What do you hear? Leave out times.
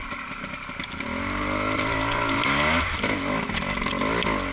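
Enduro dirt bike engine revving up and dropping back as the bike climbs a rough trail.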